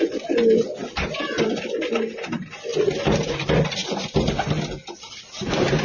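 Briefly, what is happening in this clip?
Fantail pigeons cooing, low repeated coos overlapping throughout.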